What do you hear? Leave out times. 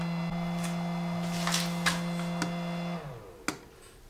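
eSun eBox Lite filament dryer's fan spinning up after a couple of clicks from its control button and running with a steady hum.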